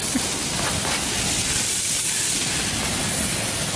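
Steady hissing noise, with two short, low blips right at the start.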